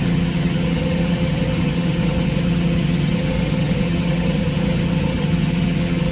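Volkswagen Routan's 3.6 L Pentastar V6 idling with a steady hum, heard from inside the cabin. The van runs badly and will not accelerate.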